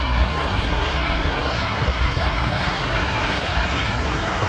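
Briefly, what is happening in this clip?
Airbus A350-1000's Rolls-Royce Trent XWB engines running as the airliner rolls along the runway: a loud, steady jet roar and rumble.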